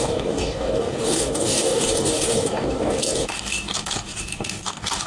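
Dried, roasted lettuce-stalk pieces rustling and clinking against glass as they are pushed by hand into a glass jar, over a steady hum that stops about halfway through. After that, scattered small clicks as the dry pieces drop into a glass tea infuser.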